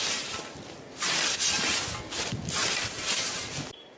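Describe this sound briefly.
Scythe swishing through tall grass in about half a dozen strokes.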